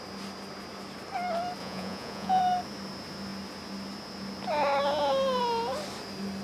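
Domestic cat vocalizing in its sleep: two short calls about one and a half and two and a half seconds in, then a longer meow-like call about four and a half seconds in that falls in pitch.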